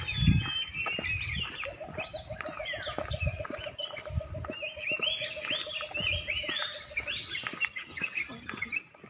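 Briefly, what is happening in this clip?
Many birds chirping and twittering at once.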